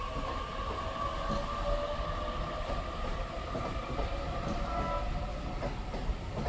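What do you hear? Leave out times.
Sydney Trains Waratah double-deck electric train pulling out and running past.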